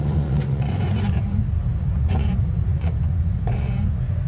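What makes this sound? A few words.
SUV engine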